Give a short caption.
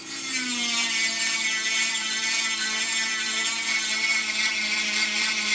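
Dremel rotary tool running with a steady high whine and grinding into an aluminium AR-15 handguard clamp. The sound turns loud and harsh during long stretches of cutting and eases back to the tool's plain whine between them, several times.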